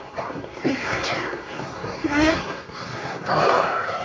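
Children breathing hard as they do squats: a string of breathy puffs about a second apart, with a short faint vocal sound in the middle.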